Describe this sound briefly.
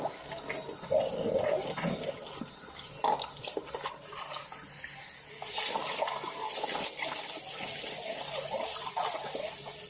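Tap water running into a stainless steel sink while glasses and a glass mug are rinsed by hand, with splashing and repeated short clinks and knocks of glassware.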